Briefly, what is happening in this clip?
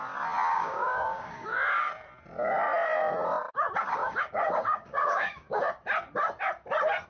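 Several dogs barking and growling at a stuffed toy tiger jerked about on a stick, as at a threat.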